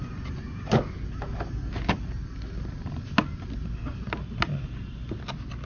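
Thin clear plastic dome lids of 12-cell seedling trays being handled and fitted onto the trays: a string of sharp plastic clicks and crackles, the loudest about three and a half seconds in.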